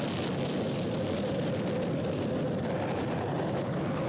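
Budweiser Rocket Car's hybrid rocket engine firing just after ignition: a loud, steady rushing noise with a steady mid-pitched tone running through it.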